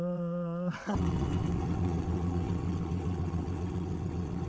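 Pontiac GTO V8 being started: the starter whirs for about a second, then the engine catches and settles into a loud, steady idle. It is running with part of its exhaust missing and no mufflers fitted.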